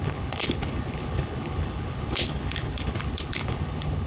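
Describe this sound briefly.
Scattered sharp clicks and taps of small glass nail polish bottles and their brush caps being handled.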